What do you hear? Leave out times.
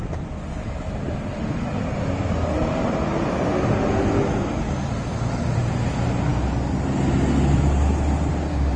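Road traffic on a busy main road: vehicles passing, including a heavy truck and a minibus, a steady hum of engines and tyres.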